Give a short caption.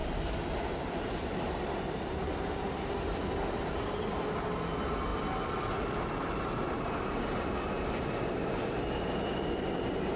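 Alstom-built R160 subway train accelerating out of an underground station.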